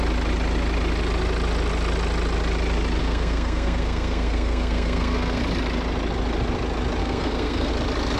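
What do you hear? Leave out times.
BMW TwinPower Turbo engine idling steadily, heard up close in the engine bay.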